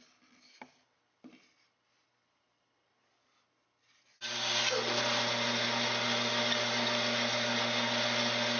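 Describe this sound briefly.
Band saw running and crosscutting wood, each cut a brief louder stretch over the steady motor hum.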